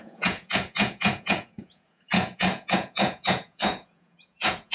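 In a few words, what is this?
hammer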